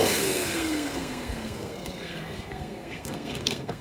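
Electric balloon pump blowing air into a large balloon: a sudden rush of air with a whine that falls in pitch and fades over about two seconds, leaving a quieter hiss.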